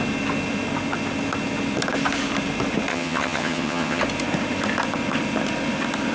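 Irregular light clicks and taps of a camcorder being handled, fingers knocking and rubbing on its body, over a steady faint hum.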